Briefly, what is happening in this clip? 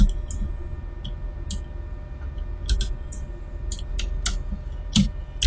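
Irregular single clicks of a computer mouse and keyboard keys being pressed, spaced unevenly, over a low steady background hum.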